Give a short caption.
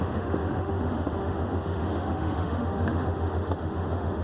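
Steady low, evenly pulsing drone of a passing river barge's diesel engine, over the rush and lapping of the flooded Rhine against the quay.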